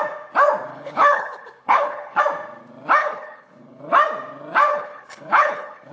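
Silky Terrier barking in a steady run of short barks, nearly two a second: alarm barking at a crab it is seeing for the first time.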